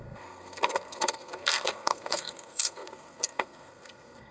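A run of light metallic clicks and clinks, about a dozen over three seconds with the sharpest one near the end: the tin lid of an old grease can being worked off and set down.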